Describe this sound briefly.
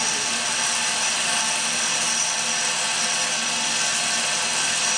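CNC wire foam-cutting machine running while its wire slices through a polystyrene block: a steady machine noise, mostly a hiss with a constant whine, unchanging.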